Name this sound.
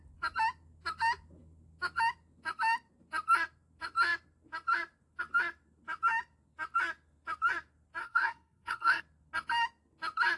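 guineafowl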